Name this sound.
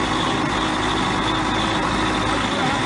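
machinery engine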